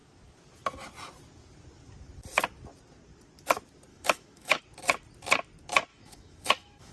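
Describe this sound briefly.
Kitchen knife chopping vegetables on a wooden cutting board.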